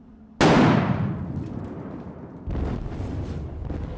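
A firecracker exploding: one sharp, very loud bang about half a second in that dies away slowly. About two seconds later a second, duller rumbling blast follows.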